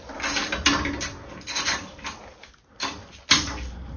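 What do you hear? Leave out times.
Hand ratchet clicking in repeated short runs as the nuts and bolts on a boiler heat exchanger's cover panel are backed off, with metal clinks of the socket and loose fasteners between runs.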